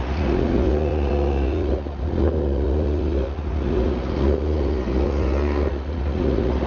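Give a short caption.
Honda CBR1000RR-R Fireblade's inline-four engine through an SC Project CRT exhaust, ridden at low speed in traffic. The revs rise and fall again and again with the throttle.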